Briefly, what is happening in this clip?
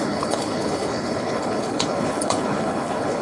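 Dog gnawing a bone held between its front paws, with three sharp cracks of the bone under its teeth.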